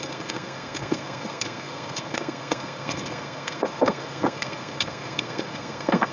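Ratchet wrench clicking irregularly as it loosens the cover-plate bolts on a rotary vane vacuum pump, followed from about three and a half seconds in by a few louder metallic clinks.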